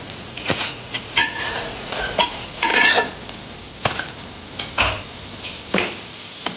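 Metal spatula clinking against an iron wok: a series of sharp metallic clinks with a short ring, about one a second.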